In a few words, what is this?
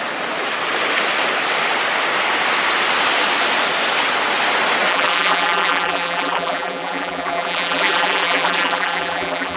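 waves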